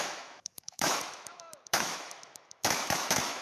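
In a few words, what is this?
gunshot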